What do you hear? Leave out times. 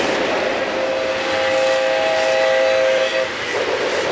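O-gauge three-rail model trains running past, their wheels and motors making a steady rushing rumble on the track.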